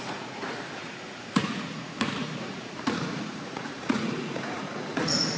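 Basketball bouncing on a hardwood gym floor as it is dribbled, about five separate bounces roughly a second apart, with a brief high squeak near the end.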